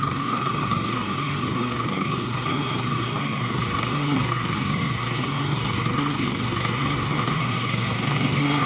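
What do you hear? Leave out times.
Yamma 12 HP single-cylinder diesel engine of a walk-behind turtle tiller running steadily as it pulls through deep, sticky paddy mud.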